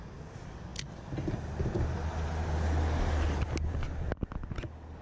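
A motor vehicle passing on the road, swelling to its loudest about two and a half seconds in and then dropping away. A few sharp clicks come near the end.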